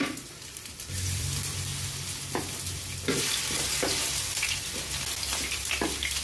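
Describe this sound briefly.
Flour-coated baby corn frying in a pan.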